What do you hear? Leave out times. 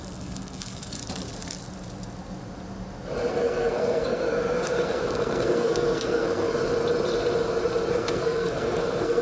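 Egg fried rice sizzling as it is stir-fried in a wok, with a few sharp metal clinks of the utensil against the pan.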